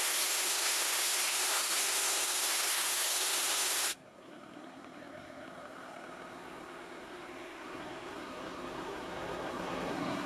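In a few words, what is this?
air compressor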